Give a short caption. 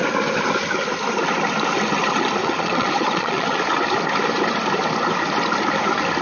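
Running water rushing steadily, a continuous even noise.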